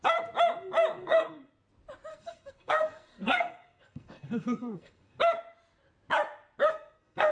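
A husky puppy barking repeatedly, about a dozen short barks in quick runs, warning a person away from its bone.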